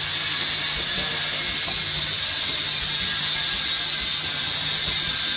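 CX-YGF automatic roll-on bottle filling, plugging and capping machine running: a steady hiss with a low hum underneath.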